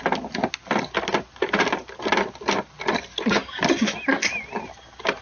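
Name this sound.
cat toy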